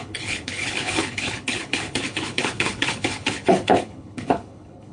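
Wire whisk beating yogurt, oil and sugar in a plastic bowl, rattling against the bowl in rapid even strokes, about five or six a second. A few louder knocks come near the end, then the whisking stops.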